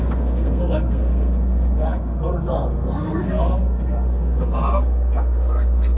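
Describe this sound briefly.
Boat engine running with a steady low drone throughout.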